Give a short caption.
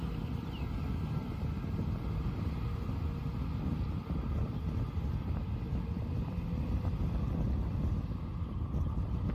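Tractor diesel engine running steadily under load while it drags a disc harrow through deep paddy mud.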